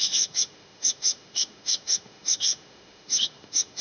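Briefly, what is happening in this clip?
Parrot nestlings in a tree hollow chirping to beg for food.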